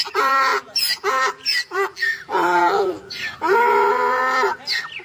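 Donkey braying: a string of loud pitched calls, short wheezy high notes alternating with longer lower ones, the longest near the end.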